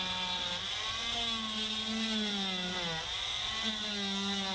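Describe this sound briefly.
Corded oscillating multi-tool with a rigid scraper blade running continuously as it is pushed under old boat carpet to strip it from the deck, its motor whine sagging in pitch and recovering over and over as the blade bites into the carpet and glue.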